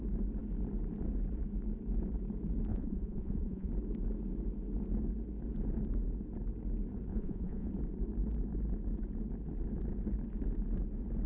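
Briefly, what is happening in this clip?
Electric mountain bike rolling over a gravel dirt track: a steady low rumble from the knobby tyres and the bike rattling on the rough surface, with scattered small ticks and knocks from stones.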